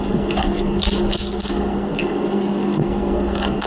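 Knife blade cutting along a ladyfish's backbone, clicking and crackling through its many small bones: scattered sharp clicks, with one duller knock about three seconds in.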